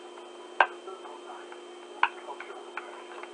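Small plastic clicks and taps from an action figure's parts being handled and fitted: two sharper clicks, about a second and about two seconds in, then a few fainter ticks, over a steady low hum.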